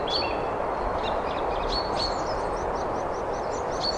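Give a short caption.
Birdsong: several small birds chirping and trilling throughout.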